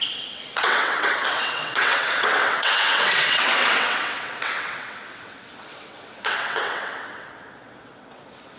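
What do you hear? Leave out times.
Table tennis ball being hit back and forth, clicking sharply off the rackets and the table in quick trains, with a short echo after each hit.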